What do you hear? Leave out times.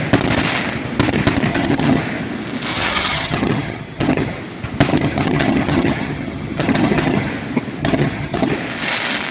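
Aerial fireworks bursting in quick succession: many sharp bangs close together, with crackling between them.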